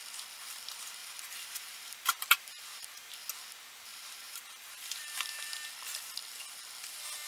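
Eco-printed paper sheets rustling and crackling as they are handled and laid over one another by hand, with a few sharp snaps about two seconds in, the loudest moment.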